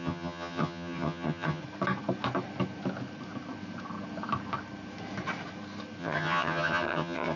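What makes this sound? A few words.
water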